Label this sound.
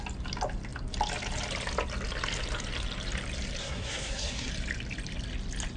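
water pouring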